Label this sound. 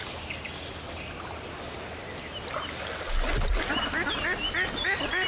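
birds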